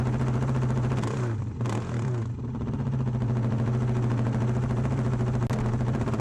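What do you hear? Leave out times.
KTM Duke 390's single-cylinder engine running through a Remus S-Flow slip-on exhaust with its dB killer fitted, riding on the road.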